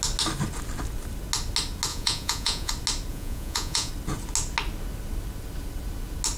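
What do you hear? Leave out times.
Small plastic buttons on the floating lamp's remote control pressed over and over, sharp clicks often in quick pairs with short pauses between runs.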